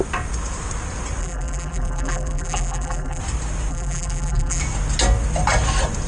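Light metallic clicks and scrapes of a spring hook tool working the return spring off a van's rear parking brake shoe. There is a sharper click about four and a half seconds in.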